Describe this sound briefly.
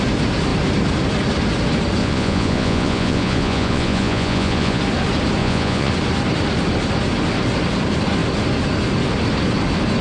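John Deere 9400 combine running steadily while harvesting corn, its diesel engine and threshing machinery heard up close from beside the rear wheel. It is a loud, unbroken drone.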